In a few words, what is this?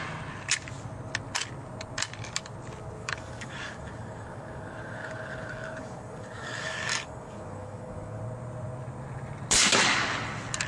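air cannon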